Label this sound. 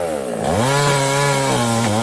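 chainsaw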